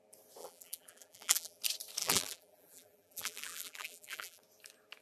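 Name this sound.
rustling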